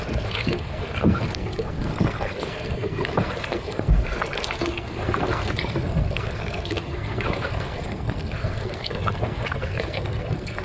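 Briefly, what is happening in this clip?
Kayak being paddled on calm water: a steady wash of water splashing and trickling around the paddle and hull.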